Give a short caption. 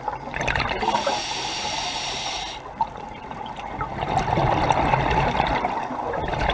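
Scuba diver breathing through a regulator underwater.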